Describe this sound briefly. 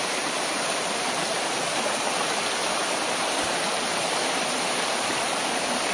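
Shallow mountain stream running over rock slabs, a steady rushing and splashing of water.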